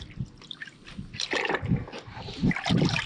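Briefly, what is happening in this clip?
Water sloshing and splashing in a bucket as a muddy pistol is swished and scrubbed clean by gloved hands, in irregular bursts.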